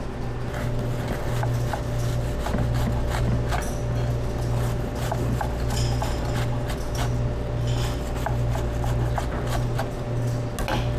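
Restaurant kitchen work: scattered light clicks and knocks of utensils and dishes over a steady hum of kitchen equipment, with one sharper knock near the end.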